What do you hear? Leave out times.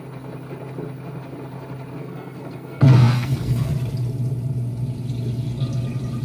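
A steady low hum.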